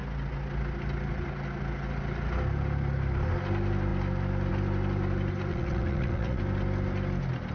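Tractor engine running as it drives a post hole digger's auger. The engine speeds up about three seconds in, holds steady, then drops back near the end. The old auger gearbox, just filled with gear oil, turns with no grinding heard.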